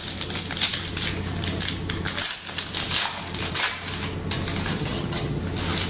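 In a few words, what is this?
foil wrapper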